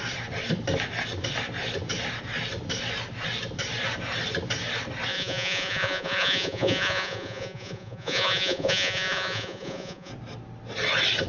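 Small metal hand plane shaving the edge of a wooden strip in repeated quick strokes, with a sharp knock about six and a half seconds in and a brief pause near the end.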